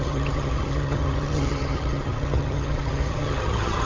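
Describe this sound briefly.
Isuzu NPR box truck's 3.0-litre four-cylinder diesel idling.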